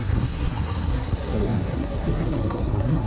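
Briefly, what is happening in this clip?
Wind rushing over the microphone of a handlebar-mounted camera on a moving mountain bike, with tyre rumble and scattered knocks from bumps in the path.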